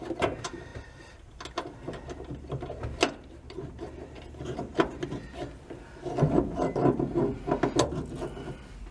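Hand tools and metal hardware clicking and clinking as nuts and bolts are fitted by hand to the parking brake pedal's mounting bracket, with a denser stretch of rattling about six to eight seconds in.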